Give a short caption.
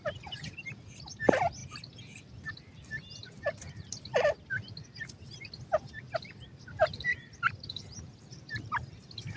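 Grey francolins, adults and a young bird, calling softly with short chirps that slide downward, scattered throughout.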